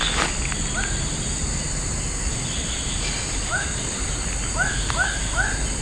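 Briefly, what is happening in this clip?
Steady high-pitched insect drone from the surrounding vegetation.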